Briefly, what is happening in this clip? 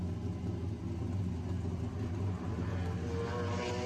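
Race car engines running.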